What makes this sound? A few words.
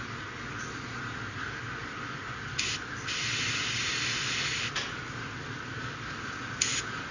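airbrush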